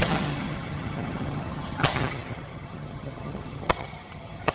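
Aerial firework shells bursting: two booms close together at the start and another about two seconds in, each rumbling on briefly afterwards, then two sharper cracks near the end.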